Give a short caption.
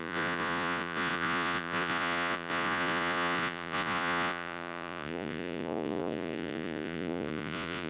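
Kubota RT140 power tiller's single-cylinder diesel engine running under load as the tiller hauls a loaded trailer through sticky mud.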